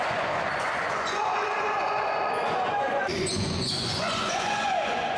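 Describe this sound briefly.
Basketball game on an indoor hardwood court: the ball dribbling and players' sneakers squeaking, with players and coaches shouting throughout.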